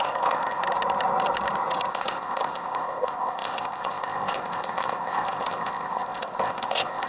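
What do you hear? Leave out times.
Fat bike ridden over a packed-snow trail, heard from a camera on the bike.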